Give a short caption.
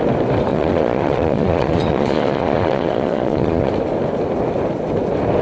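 Steady rush of wind over the camera microphone mixed with knobby mountain-bike tyres rolling over a dirt singletrack during a fast descent, with a few faint knocks from the bike over bumps.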